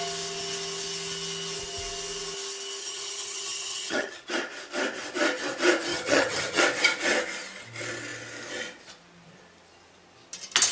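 A table saw running steadily with a low hum, then, about three and a half seconds in, a handsaw cutting through a wooden stretcher in quick back-and-forth strokes, about two to three a second, as the waste of a half-lap joint is sawn away. One brief scrape follows near the end.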